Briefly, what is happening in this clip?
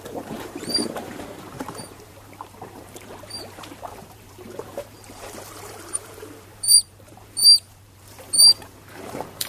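Eurasian otter giving short, high-pitched squeaking whistles.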